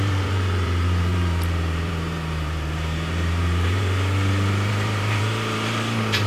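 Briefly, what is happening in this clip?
Ford Transit diesel engine revved up and held, dipping briefly and held again.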